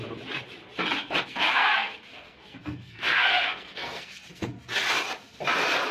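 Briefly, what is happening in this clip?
Cloth wiping across the face of a large ceramic wall tile in irregular rubbing strokes.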